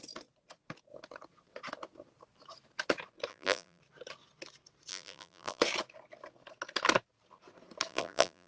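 Small cardboard booster box being opened by hand, with the contents pulled out. Irregular crinkling, tearing and scraping of card and packaging, with sharp clicks, louder about two and a half, five and a half and six and a half seconds in.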